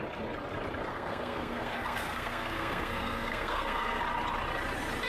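Renault T520 truck's diesel engine running under way, heard from the cab, growing louder from about two seconds in and dropping off suddenly near the end.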